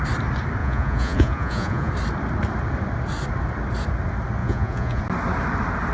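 Several short hisses from an aerosol can of galvanizing compound sprayed onto the cut end of a galvanized steel pipe, over a steady low outdoor rumble.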